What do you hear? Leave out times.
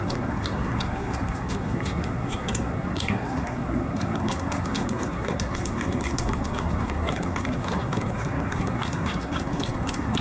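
Opossum eating yogurt: rapid wet smacking and licking clicks of its mouth over a steady background hiss.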